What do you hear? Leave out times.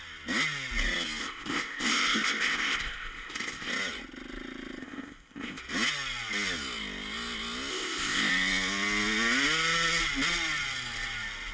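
Honda CR125 two-stroke single-cylinder engine revving hard and falling back over and over as the dirt bike is ridden, its pitch climbing and dropping with each throttle opening and gear change.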